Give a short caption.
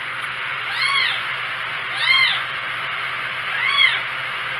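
Four-week-old kitten meowing.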